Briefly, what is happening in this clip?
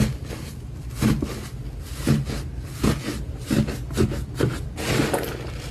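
Hands squeezing, folding and kneading slime, making a dense run of crackling and popping clicks with wet squishing.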